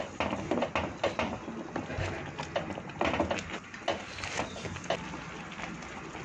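Thick mango curry simmering in a pan while a spatula stirs it: scattered soft pops and clicks at irregular intervals.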